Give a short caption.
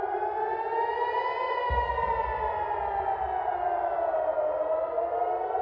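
Civil defence air-raid siren sounding a rocket alert, the warning to go to the shelter.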